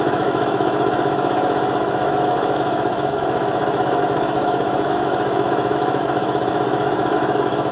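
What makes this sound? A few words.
leaf blower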